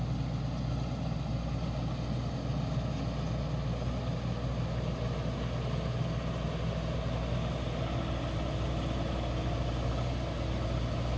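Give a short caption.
Tracked rice combine harvester's engine and machinery running steadily at close range while it cuts standing rice, a continuous low hum with no change in speed.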